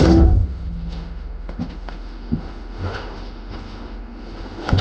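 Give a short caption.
A train carriage's exterior door being pulled shut and latched by its handle.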